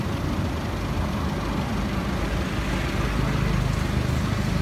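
A vehicle engine running, a steady low rumble that grows slightly louder about three seconds in.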